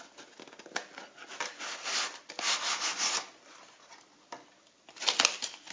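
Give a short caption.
Sheets of photographic paper and dark wrapping paper being handled, rustling and crinkling in irregular bursts with a few short pauses.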